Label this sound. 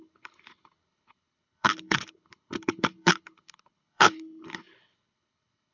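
knocking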